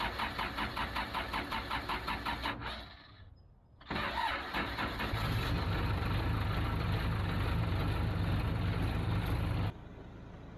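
Case 580K backhoe's four-cylinder diesel engine being cold-started: the starter cranks it in an even rhythm, about six pulses a second, for about three and a half seconds, then stops. Cranked again about a second later, the engine starts and runs steadily until the sound cuts off suddenly near the end.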